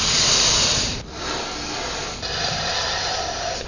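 Three long sniffs in a row, a person inhaling hard through the nose to smell spices. The first is the loudest.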